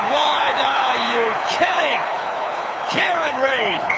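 Excited rugby commentator's voice calling the play, over steady stadium crowd noise.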